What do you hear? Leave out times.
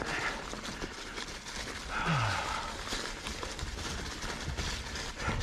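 Ibis Ripmo mountain bike rattling and knocking over a rocky trail.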